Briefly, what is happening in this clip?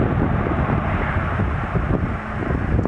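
Antonov An-225 Mriya's six turbofan engines at take-off power as the aircraft runs down the runway and climbs away. A loud jet roar.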